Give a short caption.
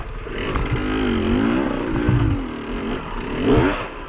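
Enduro dirt bike engine revving up and down in short bursts of throttle while picking over rough rocky ground, with occasional knocks and clatter from the bike.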